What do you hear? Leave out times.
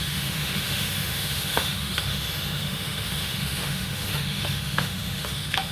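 Diced pumpkin and egg frying in a nonstick pan, sizzling steadily while a wooden spatula stirs and scrapes, with scattered light taps of the spatula against the pan. A steady low hum runs underneath.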